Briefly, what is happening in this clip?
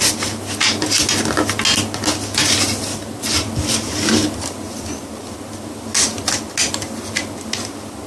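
Paper CD booklet and inserts being handled and rustling, with sharp clicks and taps now and then from the plastic CD jewel case.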